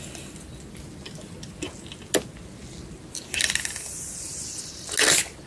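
Spinning rod and reel being cast: a sharp click from the reel, then a short hiss as line runs out through the rod guides about three and a half seconds in, and a louder, sharper noise about five seconds in, the loudest sound.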